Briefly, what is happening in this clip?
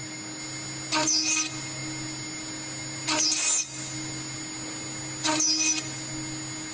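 CNC router spindle running with a steady whine while drilling a row of small holes in a metal bar with a thin bit.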